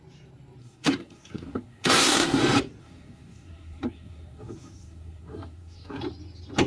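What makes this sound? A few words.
impact wrench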